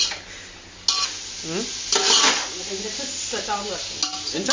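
Vegetables for fried rice sizzling in a hot pan as they are stirred, with a spatula scraping and knocking against the pan. The sizzle gets suddenly louder about a second in.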